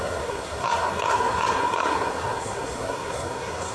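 A crow cawing four times in quick, even succession, about 0.4 s apart, around the first two seconds.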